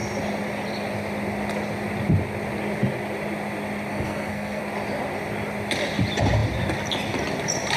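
Ball hockey play: scattered knocks of sticks and ball, the loudest about two-thirds of the way through, and a few short squeaks, over a steady low hum.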